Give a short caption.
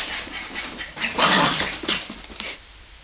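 A dog panting close to the microphone in short noisy bursts.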